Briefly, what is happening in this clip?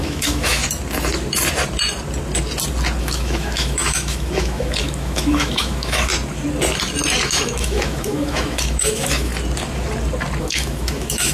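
Chopsticks clicking irregularly against a ceramic bowl, with close-miked chewing of mouthfuls of rice and green chili peppers. A steady low hum runs underneath.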